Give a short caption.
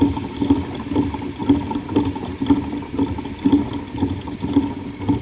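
Pedal-drive kayak under way.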